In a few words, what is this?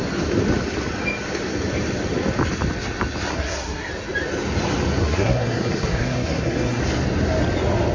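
freight train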